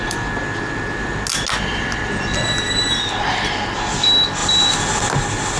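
Metal tweezers clicking against the plastic casing of an iPhone wall charger as it is pried open. There are two sharp clicks close together about one and a half seconds in, and a weaker one later.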